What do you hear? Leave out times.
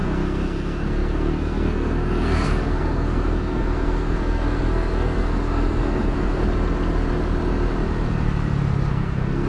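Motor scooter engine running while riding, its pitch rising and falling several times with the throttle, over a steady low rumble.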